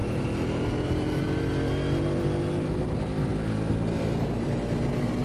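A road vehicle's engine running while driving along, its pitch falling slowly and steadily, over steady road and wind noise.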